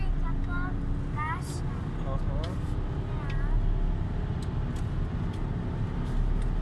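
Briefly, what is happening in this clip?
A car's engine and road noise heard from inside the cabin while driving at speed, the engine note shifting up and down with the revs.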